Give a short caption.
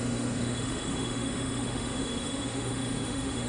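Jerabek Alfa 800-AS CNC machining center running with a steady electric hum while its spindle head swivels on its rotary axes.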